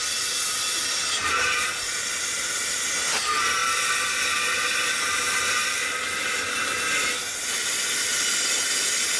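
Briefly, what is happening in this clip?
Steam hissing steadily from a long-idle upright steam engine.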